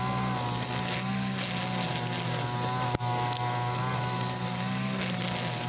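Mitsubishi brush cutter's engine running steadily at working speed, its nylon trimmer line spinning through grass, with a single sharp click about halfway through.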